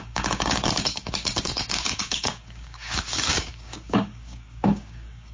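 A new oracle card deck being riffle-shuffled: a rapid run of card flicks for about two seconds, then a brief rush as the cards slide together, then two sharp knocks.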